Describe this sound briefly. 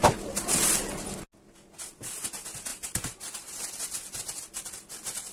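Thin plastic bags rustling and crinkling as they are handled and filled with minced meat.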